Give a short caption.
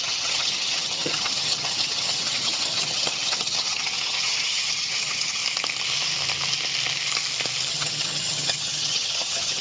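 Seasoned barracuda pieces sizzling steadily as they fry in hot oil in an aluminium frying pan over a charcoal fire.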